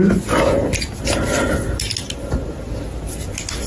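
Metal dart re-pointer tool being loosened with an Allen key: faint metallic clicks and scraping, with a few sharp ticks around two seconds in.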